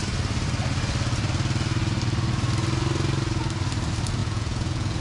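Small engine running steadily, its pitch lifting slightly about halfway through.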